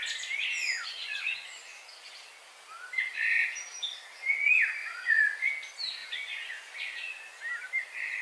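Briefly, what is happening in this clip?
Birds chirping and calling in overlapping bursts of short, high chirps.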